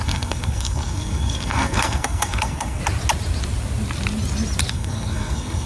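A quick run of about seven sharp clicks, lasting just over a second, starting about two seconds in, over a low steady rumble.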